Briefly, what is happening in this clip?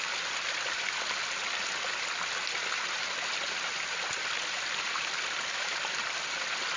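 Rocky stream of water tumbling over boulders in small cascades: a steady, even splashing rush, bright and hissy with little low rumble.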